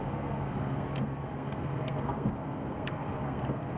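Steady road noise of a moving car, heard from inside the cabin: an even rush of tyre and wind noise over a low engine hum, with a few faint clicks.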